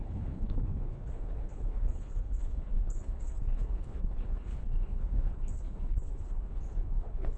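Wind buffeting the microphone with a steady low rumble, over short high chirps that repeat irregularly throughout.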